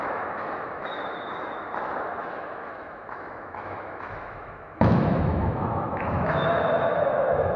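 Volleyball thuds and bounces echoing in a large sports hall during a rally, then a sudden loud thump about four and a half seconds in, after which the hall stays loud with echoing voices.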